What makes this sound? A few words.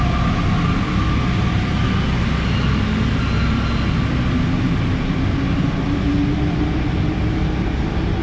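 metro train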